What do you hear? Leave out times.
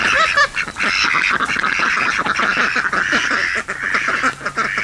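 A flock of farm ducks and other waterfowl calling in a dense, overlapping run of quacks and honks.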